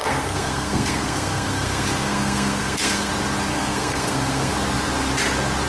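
Steady room hum and hiss, with four or five short sharp clicks scattered through.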